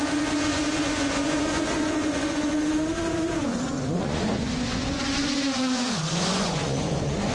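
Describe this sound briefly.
Brushless motors of a 7-inch FPV quadcopter (Emax ECO 1700kv) whining in flight. The pitch holds steady for long stretches.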